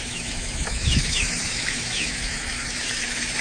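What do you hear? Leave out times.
Flour-coated fish pieces sizzling steadily as they fry in hot fat in a frying pan over a wood fire.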